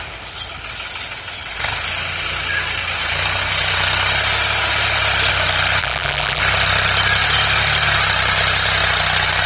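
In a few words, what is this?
tractor engine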